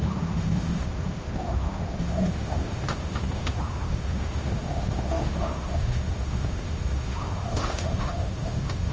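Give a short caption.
Water at a rolling boil in a metal wok, with several sharp clicks as a wire spider strainer knocks against the wok while scooping out instant noodles.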